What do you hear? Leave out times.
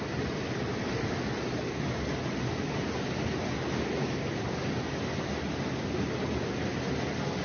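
Floodwater rushing over a concrete overflow weir.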